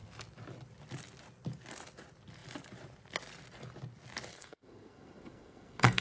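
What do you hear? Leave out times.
Slime and soft clay being squeezed, pulled and torn by hand, close to the microphone: dense crackling, squishing and popping.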